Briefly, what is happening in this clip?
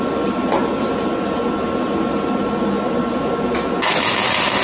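MIG welder tacking steel.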